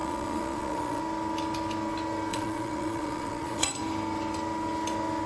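Steady electrical hum from a stainless steel tube coiling machine standing powered on, with a few faint ticks and one sharp metallic clink about three and a half seconds in as the steel tube is handled in the machine.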